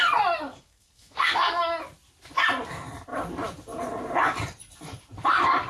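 Small dogs barking and yelping repeatedly: a falling yelp near the start, then a string of short barks about once a second.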